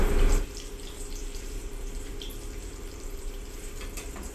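Eggplant omelette frying in oil in a small pan, a steady sizzle with scattered small pops and crackles. A louder burst of noise in the first half-second cuts off abruptly.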